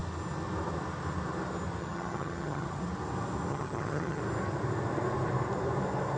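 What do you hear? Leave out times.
Sukhoi Superjet 100's two PowerJet SaM146 turbofans on landing approach, passing overhead: a steady jet rumble with a thin high whine, growing gradually louder as the airliner comes closer.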